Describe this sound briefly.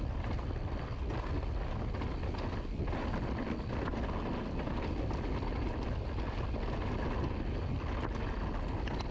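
Forbidden Dreadnought Mullet mountain bike descending a rocky dirt singletrack: tyres rolling over stones and the bike rattling, under heavy wind buffeting on the chest-mounted camera's microphone.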